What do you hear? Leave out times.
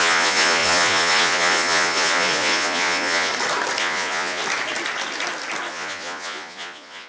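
Audience applauding.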